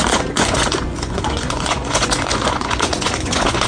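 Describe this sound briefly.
Plastic ice cream bar wrapper being torn open and crinkled by hand.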